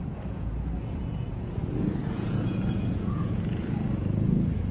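Street traffic noise: motor vehicles running along the street, growing louder from about two seconds in, with the loudest moment near the end as one passes close.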